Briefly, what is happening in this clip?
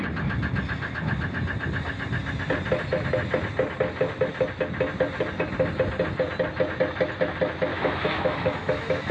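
Excavator's diesel engine running steadily close by.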